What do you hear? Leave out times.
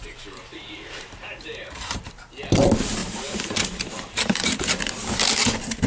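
Cardboard box being opened and unpacked by hand: packing tape and cardboard tearing, with irregular rustles, scrapes and sharp snaps as the packaging is pulled apart.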